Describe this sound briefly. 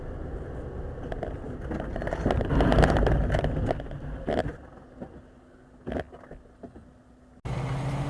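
Dashcam sound from inside a moving vehicle: tyre and road noise on a wet road with a few sharp knocks.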